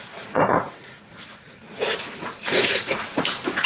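Dishware knocking once on a table about half a second in, then soft clicks and rustling of eating with chopsticks.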